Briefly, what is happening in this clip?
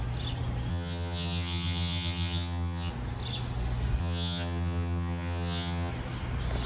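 Songbirds in the trees.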